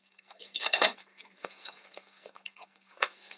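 A person chewing a mouthful of salad close to the microphone, with a louder burst of crunchy clicks about half a second in and scattered small mouth clicks after.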